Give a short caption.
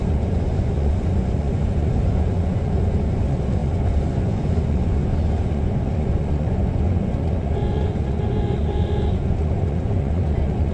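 Steady low rumble of a car's engine and tyres heard from inside the cabin while driving along a wet road.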